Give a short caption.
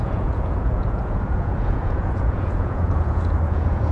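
Steady outdoor rumble of wind on the microphone mixed with distant city traffic.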